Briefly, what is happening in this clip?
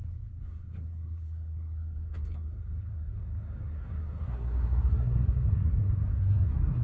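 A road vehicle going by.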